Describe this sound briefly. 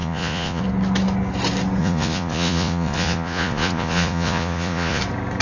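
Scissors snipping through folded paper, with repeated sharp clicks of the blades and the rustle of the sheets being handled.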